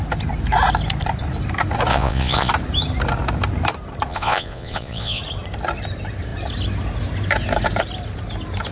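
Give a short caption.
Clicks and taps of a plastic toy ambulance being handled and turned over.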